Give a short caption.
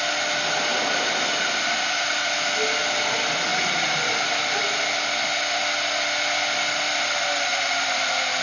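Industrial machinery running steadily: a motor's constant whine over a hissing, blower-like noise.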